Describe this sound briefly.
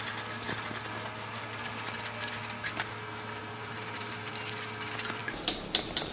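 A steady low hum.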